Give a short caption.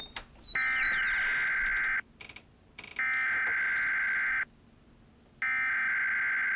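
Emergency alert broadcast signal.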